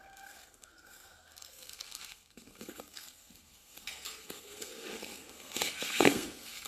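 A parcel wrapped in styrofoam and packing tape being handled: crinkling and scraping that builds over the last few seconds, with one loud sharp knock near the end.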